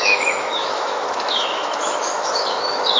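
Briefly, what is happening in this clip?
Water trickling steadily over the pebbles of a garden bowl fountain.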